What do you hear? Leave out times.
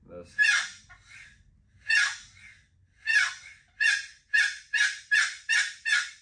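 Wooden turkey box call worked by sliding its paddle lid across the box's edge, yelping like a hen turkey. Two separate notes come first.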